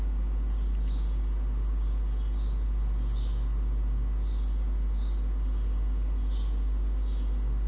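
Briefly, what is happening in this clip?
Steady low electrical hum on the recording.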